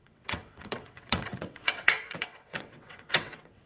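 Irregular metal clicks and knocks, about half a dozen starting about half a second in, from a torque wrench with a 19 mm socket being worked onto the serpentine belt tensioner bolt.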